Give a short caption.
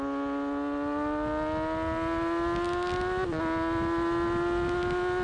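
Kawasaki ZX-6R 636 inline-four engine under way, its pitch climbing steadily as the bike accelerates.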